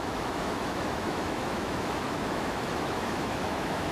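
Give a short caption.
Floodwater rushing steadily out of a reservoir's overflow spillway outlet tunnel into its stone channel, the overflow running in full flood.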